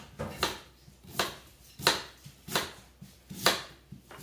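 Kitchen knife chopping on a plastic cutting board: seven sharp, evenly paced knocks, a little under a second apart.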